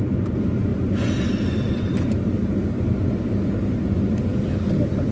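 Car engine idling steadily, heard from inside the cabin with the air conditioning running. A short rustling noise comes in about a second in.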